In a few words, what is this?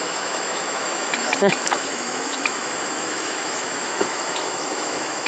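insects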